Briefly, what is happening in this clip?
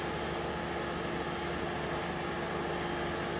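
Heavy equipment diesel engine running steadily at constant speed, a loud even hum with a constant tone.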